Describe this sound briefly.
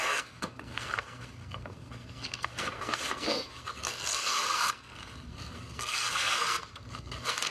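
The freshly sharpened small blade of a Victorinox Swiss Army knife slicing through a sheet of glossy printed paper, a slicing test of the new edge.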